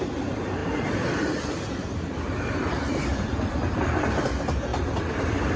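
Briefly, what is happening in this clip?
Double-stack container well cars of a freight train rolling past close by. A steady, loud rumble of steel wheels on rail, with repeated clickety-clack as the wheels cross rail joints.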